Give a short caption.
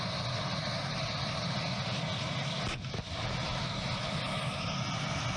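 Tank engine running with a steady low rumble and hiss.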